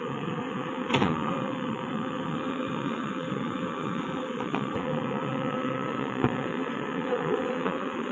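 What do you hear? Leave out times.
JCB 3DX backhoe loader's diesel engine running under load with a steady whine from the hydraulics as the backhoe arm digs, its pitch wavering slightly.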